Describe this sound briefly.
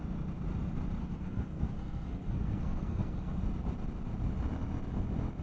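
2019 Indian Scout Bobber's 1133 cc V-twin running under way, with wind rush on the microphone.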